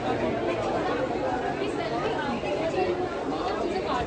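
Chatter of a crowd: many people talking at once, with overlapping voices and no single speaker standing out.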